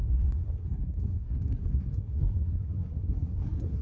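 Low, steady rumble of a car driving, its road and engine noise heard from inside the cabin, with a few faint knocks.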